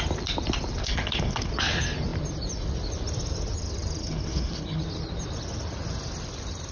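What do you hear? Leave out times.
A cat biting and chewing green flower leaves.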